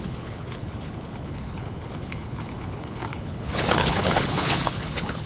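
Hot water poured from a small camping kettle into a foil freeze-dried meal pouch. From about three and a half seconds in, louder irregular crinkling and scraping as the pouch is handled and the food stirred inside it.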